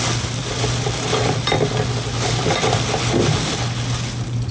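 Continuous crackling, crinkling rustle of things being handled, with a few light knocks through the middle, over a steady low hum.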